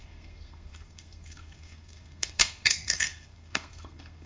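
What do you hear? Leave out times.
Roasted, salted sunflower seeds in the shell being cracked open and eaten close to the microphone.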